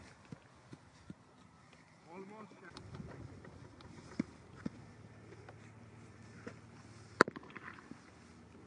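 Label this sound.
cricket bat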